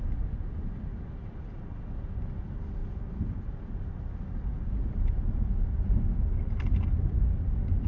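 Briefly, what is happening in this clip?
Car driving slowly, heard from inside the cabin.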